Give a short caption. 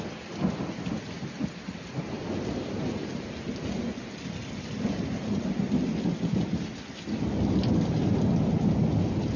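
Heavy thunderstorm downpour with wind, the rain beating directly on the recording phone over a low rumble.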